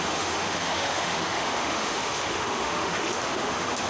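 Steady rushing noise of wind and lake water, with a few sharp clicks about four seconds in.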